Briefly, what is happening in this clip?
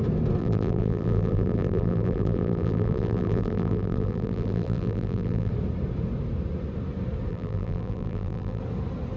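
Mark VII car wash dryer blowers running over the car, heard from inside the cabin.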